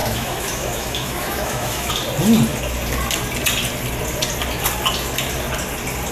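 A man chewing and eating peeled raw shrimp: a short voiced 'mm' about two seconds in, then a few sharp lip-smack clicks, over a steady hiss.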